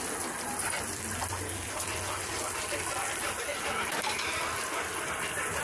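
Chicken frying in oil in a wide pan, a steady sizzle, with a single sharp click about four seconds in.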